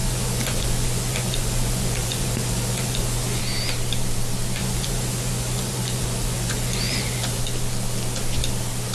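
Light, irregular clicks and taps over a steady low electrical hum, with two faint short high chirps near the middle.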